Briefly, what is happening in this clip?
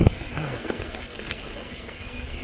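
Wind rushing over an action-camera microphone with the rumble of knobby mountain-bike tyres on a dry dirt trail and the bike rattling over bumps during a fast descent.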